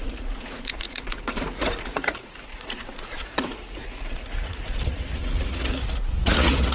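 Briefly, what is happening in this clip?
Mountain bike riding over a dirt trail: wind rush on the camera microphone and tyre and drivetrain noise that swells and fades with speed.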